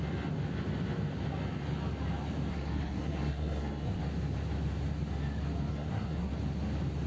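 Tour boat's engine droning steadily under way, heard from inside the passenger cabin, with a rush of water and wind from the wake.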